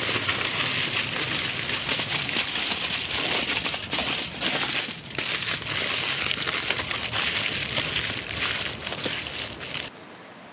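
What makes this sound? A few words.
aluminium foil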